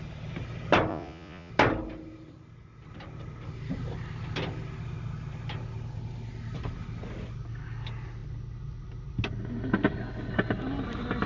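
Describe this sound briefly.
1966 Ford pickup's engine idling steadily.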